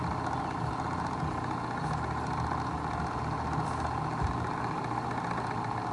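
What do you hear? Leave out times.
Small electric cup-turner motor running steadily, a low even hum as it rotates a coated mug, with a few faint knocks.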